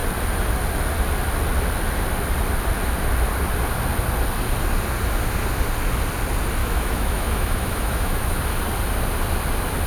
中山區大佳里, Taipei City - Insects
Bushes near the airport at night, Insects
Binaural recordings, Please turn up the volume a little
Zoom H4n+ Soundman OKM II